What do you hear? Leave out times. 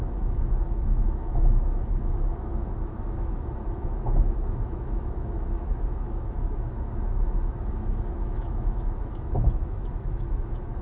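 A car driving steadily on an expressway: a continuous low rumble of road and engine noise with small swells in level.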